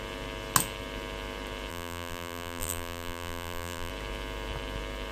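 Steady, faint electrical mains hum from the recording setup, with a single sharp mouse click about a second in and a fainter click near three seconds.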